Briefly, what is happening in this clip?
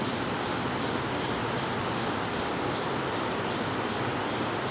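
Steady background hiss of room noise.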